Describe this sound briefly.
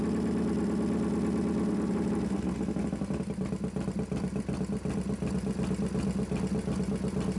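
Newly built 89 ci Harley-Davidson Evolution V-twin stroker in a 1993 FXR idling steadily.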